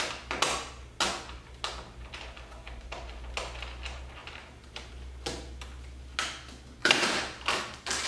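Hands pressing and tapping a spoiler piece against a car's rear deck lid: a series of irregular taps and brushing handling sounds, about one or two a second, the loudest about six and a half seconds in.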